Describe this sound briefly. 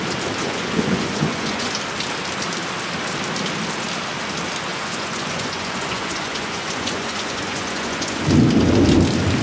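Heavy rain pouring steadily onto roofs and leaves in a thunderstorm.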